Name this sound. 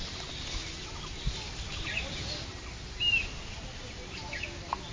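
animal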